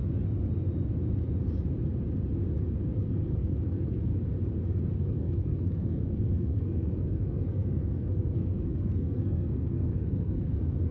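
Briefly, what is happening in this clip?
Steady low rumble of an Airbus A320-family jet airliner's engines and rushing air, heard inside the passenger cabin on final approach with the flaps extended.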